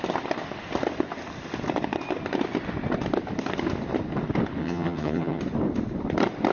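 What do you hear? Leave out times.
Fireworks and firecrackers going off in a dense, unbroken series of bangs and crackles.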